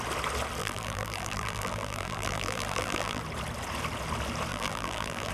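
Lake water splashing and rushing steadily around bare feet dragged through it from the front of a moving pontoon boat, over a low rumble.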